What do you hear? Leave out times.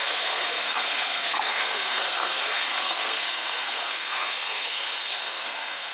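Narrow-gauge steam tank locomotive standing in steam.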